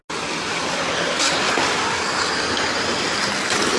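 Skateboard wheels rolling on a concrete bowl, a steady rolling noise, with one sharp clack about one and a half seconds in.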